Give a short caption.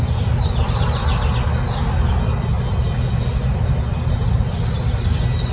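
Small bird chirping.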